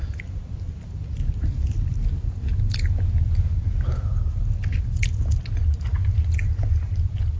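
Close-up chewing of a dried fruit snack, with small mouth clicks every second or so over a steady low hum.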